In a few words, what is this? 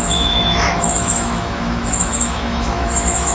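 cricket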